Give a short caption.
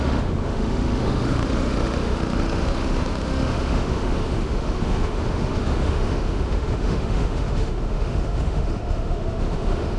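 Yamaha XT 660 Z Ténéré's single-cylinder four-stroke engine running while the motorcycle is ridden at road speed, with heavy wind rumble on the bike-mounted microphone. The engine note rises and falls a few times with the throttle.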